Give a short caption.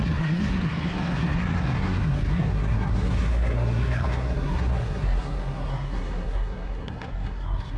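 City street traffic heard from a moving bicycle.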